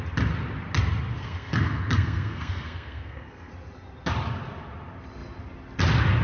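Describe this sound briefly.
A basketball bouncing on a hardwood gym floor and striking the wall, about nine hard thumps at uneven spacing.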